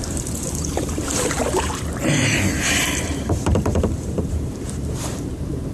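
Kayak paddling on still water, the paddle blades dipping and dripping, with a quick cluster of hard knocks just under three and a half seconds in.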